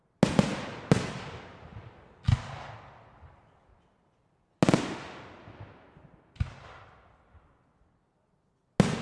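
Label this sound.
fireworks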